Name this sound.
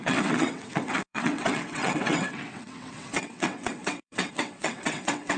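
hydraulic breaker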